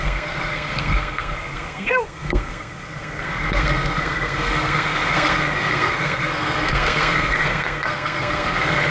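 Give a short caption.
Mountain bike rolling fast down a dirt trail: a steady rush of tyre and wind noise, broken by several sharp knocks and rattles from the bike over bumps.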